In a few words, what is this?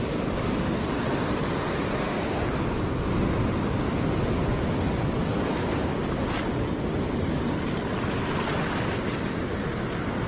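ocean surf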